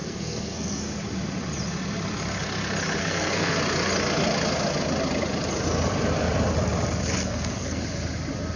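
A motor vehicle engine hums steadily, with a noisy swell through the middle as a vehicle passes and fades. Faint short high chirps repeat, and there is one sharp click near the end.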